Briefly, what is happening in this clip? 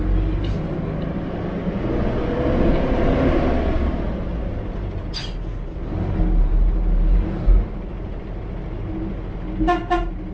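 Yangtze River front-engined city bus heard from the cab.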